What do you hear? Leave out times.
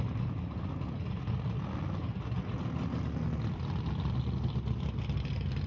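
Small-block V8 drag car doing a burnout.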